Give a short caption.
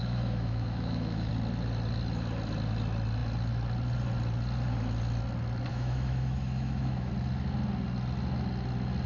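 Farm tractor engine running steadily while the tractor is driven, heard close up from the driver's seat.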